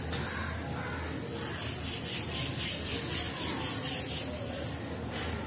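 Chalk scratching on a blackboard in quick, even strokes, about four a second, for around three seconds starting about one and a half seconds in, as small looping curls are drawn.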